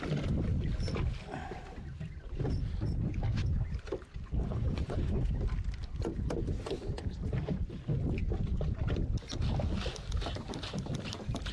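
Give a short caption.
Wind buffeting the microphone on a small open fishing boat at sea, a fluctuating low rumble, with water against the hull and many small clicks and knocks scattered throughout.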